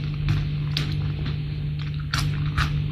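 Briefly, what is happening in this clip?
Close-up crunchy chewing of crisp fried salted fish.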